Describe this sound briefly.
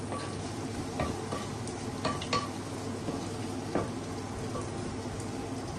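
Wooden spoon stirring and scraping green and black olives frying in a non-stick pan, with light sizzling and scattered taps of the spoon against the pan.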